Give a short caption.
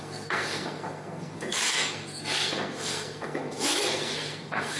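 Coffee cuppers slurping brewed coffee off cupping spoons: a string of about six or seven short, noisy slurps from several people, air drawn in with the coffee to spray it across the palate for tasting.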